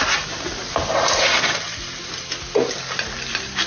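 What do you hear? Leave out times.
A spatula scraping and tapping a non-stick frying pan as potato fritters are lifted out, over a faint sizzle from the still-hot pan.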